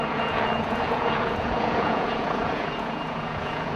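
A vehicle engine running steadily, a low hum under general street noise.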